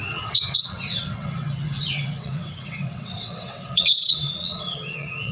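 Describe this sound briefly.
Scaly-breasted bulbul calling.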